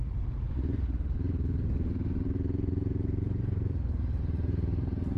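Honda CB500X parallel-twin engine pulling along a dirt trail, revving up about a second in and then holding a steady note, over a constant low rumble.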